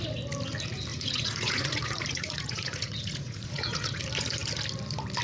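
Water splashing and dripping as hands scoop and lift live stinging catfish (shing) fry in a plastic basket of water: a busy run of small wet splashes and drips.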